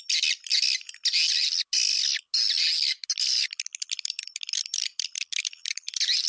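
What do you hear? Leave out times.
Swiftlets twittering in a dense, fast high chatter.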